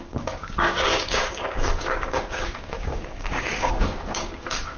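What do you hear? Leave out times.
Close-miked mukbang eating sounds: a person chewing and smacking mouthfuls of duck curry, with irregular wet clicks and bites.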